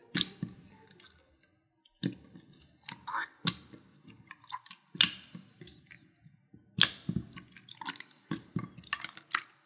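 Clear slime with melting ice cubes and ice water being poked and squished by hand in a glass dish: wet squelches and sharp, sticky pops and crackles that come in irregular clusters, with a short pause about a second in.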